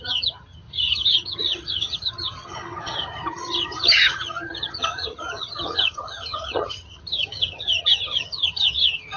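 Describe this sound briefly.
Young chickens peeping in a steady run of short, high, falling chirps, with some low clucking, while they peck at rice on the ground.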